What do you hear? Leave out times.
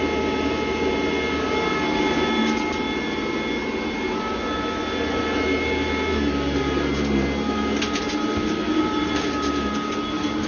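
Sanitaire SC899 commercial upright vacuum cleaner running steadily over carpet, its motor whine and hum shifting a little in pitch now and then.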